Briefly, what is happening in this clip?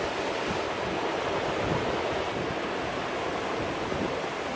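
Ocean surf breaking and washing over rocks: a continuous rush of water that swells a little now and then.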